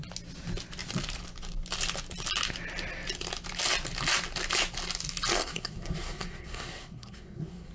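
Foil wrapper of a baseball card pack being torn open and crinkled: a run of short rips, the loudest about halfway through.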